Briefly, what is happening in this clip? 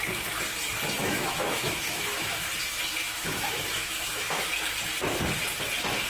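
Water sloshing and splashing inside a top-loading washing machine tub while hands work in it.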